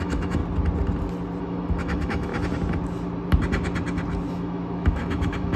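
Coin scraping the scratch-off coating of a paper lottery ticket, in quick runs of short strokes with brief pauses between them.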